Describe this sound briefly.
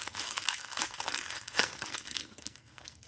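Trading-card pack wrappers being torn open and crinkled, in repeated bouts of rustling with short pauses between.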